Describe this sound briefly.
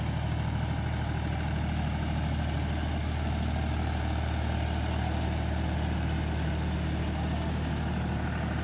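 John Deere 5045D tractor's three-cylinder diesel engine running steadily under load, driving a Shaktiman rotavator that churns flooded paddy mud for puddling. It grows a little louder as the tractor draws near.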